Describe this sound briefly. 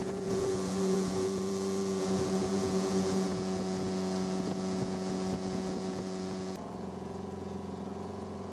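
Boat's outboard motor running steadily at cruising speed, heard from on board.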